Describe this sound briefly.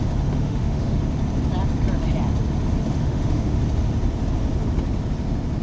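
Steady in-cab noise of a truck driving on a wet highway: a low, even engine drone over the hiss of tyres on the wet road.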